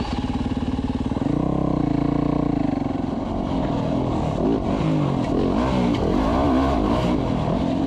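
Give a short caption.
Dirt bike engine running under throttle, its pitch rising and falling as it revs up and back off.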